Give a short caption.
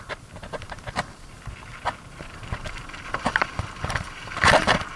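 Mountain bike clattering over a bumpy, muddy downhill trail: a quick, irregular run of knocks and rattles as the bike jolts over roots and ruts.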